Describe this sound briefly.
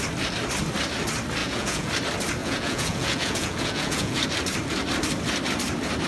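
Van de Wiele CRT 83 carpet weaving loom running at full speed with a fast, regular clatter of strokes.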